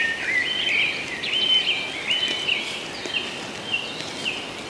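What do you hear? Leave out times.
Songbirds singing in woodland: long runs of rapid, high chirping notes.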